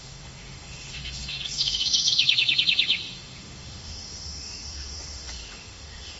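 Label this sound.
bird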